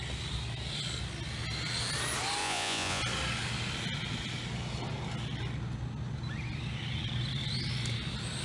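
Brushless-converted Arrma Senton RC truck running on 3S: a high electric-motor whine that climbs steeply in pitch as it accelerates, loudest about two and a half seconds in, with another rising whine near the end.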